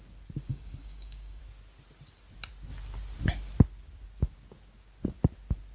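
Irregular soft taps and clicks of fingers on a phone's touchscreen and case while editing, about a dozen in all, the loudest about three and a half seconds in.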